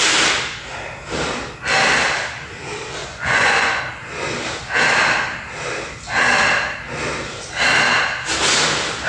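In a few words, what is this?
breathing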